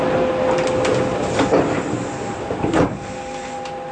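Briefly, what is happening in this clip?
Kobe Municipal Subway 1000 series train car heard from inside.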